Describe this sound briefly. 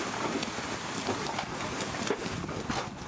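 Heavy hailstorm: large hailstones and rain pelting down, a dense rush of noise with many sharp individual impacts.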